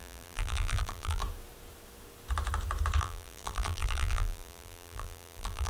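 Computer keyboard typing in four short bursts of keystrokes with pauses between them.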